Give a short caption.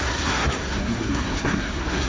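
Freight train cars rolling past on the track: a steady rumble of steel wheels on rail, broken by irregular clacks as the wheels cross rail joints.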